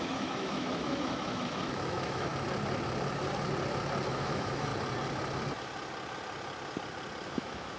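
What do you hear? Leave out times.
A vehicle engine idling steadily.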